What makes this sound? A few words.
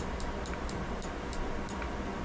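computer mouse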